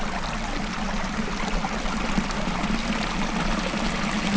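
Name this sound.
brook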